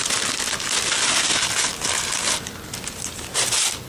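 Gift wrapping being pulled open by hand, crinkling and tearing in irregular crackles, with a louder rustle near the end.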